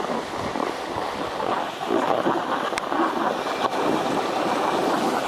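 Steady rushing and scraping of a ride over packed snow, with wind buffeting the microphone. Two sharp clicks about three and four seconds in.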